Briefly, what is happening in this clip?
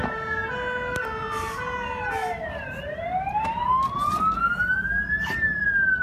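Emergency vehicle sirens.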